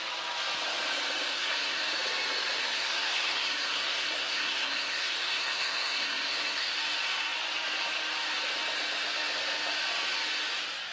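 Cordless drill spinning a sanding disc against a stone-inlaid wooden bowl, running steadily, then winding down near the end as the trigger is let go and the disc comes off the work.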